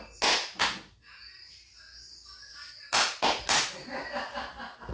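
Sharp hand slaps close to the microphone: two about half a second apart near the start, then three in quick succession about three seconds in.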